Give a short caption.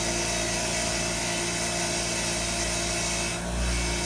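Craftsman 6-inch bench grinder running with a wire wheel, scrubbing rust and corrosion off a brake caliper slide pin held against it: a steady motor hum under a scratchy brushing hiss.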